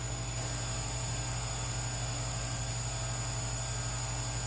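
Steady low hum with an even hiss from a TV speaker playing the blank stretch at the start of a VHS tape.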